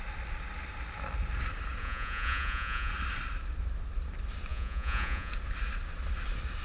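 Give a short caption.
Wind rushing over the camera microphone in paraglider flight.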